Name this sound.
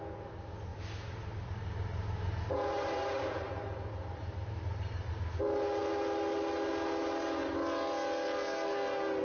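train horn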